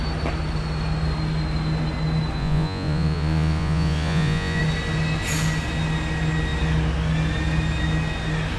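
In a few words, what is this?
machinery hum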